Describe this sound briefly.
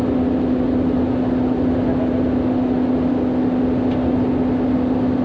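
Cessna 208B Grand Caravan's PT6A turboprop engine and propeller heard from inside the cockpit in flight: a steady drone with a strong, even propeller hum.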